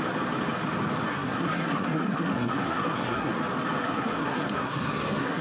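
Truck engine running at a steady idle, a low even rumble, with a brief hiss about four and a half seconds in.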